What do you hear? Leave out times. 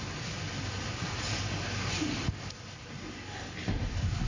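Steady rushing room noise with a low hum, broken by a couple of knocks and thumps as children come up to the front, with faint voices in the background.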